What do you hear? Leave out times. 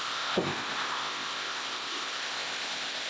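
Angle grinder grinding cast steel bucket-tooth adapters: a steady, loud grinding hiss with a thin high whine running under it.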